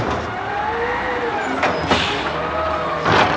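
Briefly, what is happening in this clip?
McNeilus automated side-loader garbage truck running while its hydraulic arm grips a wheeled trash cart, lifts it and tips it over the hopper. A whine rises and falls as the arm moves, with several sharp knocks and bangs as the cart is grabbed and shaken out.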